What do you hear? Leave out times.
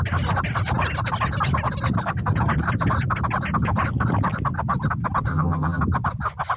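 Chukar partridges calling.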